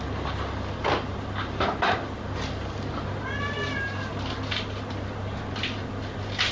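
One short, high animal cry about three seconds in, rising and then falling in pitch, among a few sharp knocks and taps, the loudest just under two seconds in.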